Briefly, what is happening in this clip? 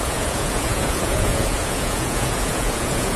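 Fast water rushing through a concrete drainage culvert and channel, a steady, even rush.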